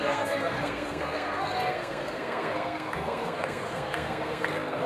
Aarau, Maienzug, Rathausgasse, Schweiz - Maienzug 2
Continuation of the Maienzugs. Due to noise there are three cuts in this recording. You hear first applause for the brassband of Maienzug 1 and their version of Michael Jackson's Thriller, other brass bands (one quote Smoke on the Water), and again the Burschenschafter with their strange rituals of singing and stamping.
Aarau, Switzerland